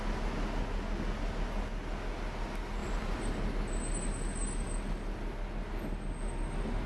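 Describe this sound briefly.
A large engine or machine running steadily, a low even hum.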